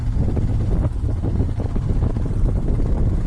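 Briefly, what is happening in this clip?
Motorcycle engine running steadily as a low, continuous drone while riding along a mountain road.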